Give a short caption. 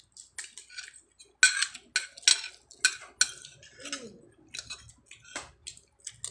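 Cooked crab shell being cracked and pulled apart by hand.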